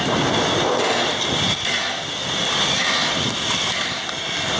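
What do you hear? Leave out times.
Small steam tank locomotive hissing steadily as it stands with steam up.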